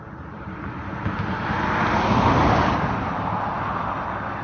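A car driving past: tyre and road noise swells to a peak about two and a half seconds in, then fades away.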